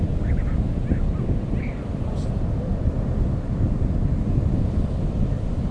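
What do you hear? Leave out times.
Ocean surf breaking and washing up a sandy beach, heavily mixed with wind buffeting the microphone as a steady low rumble.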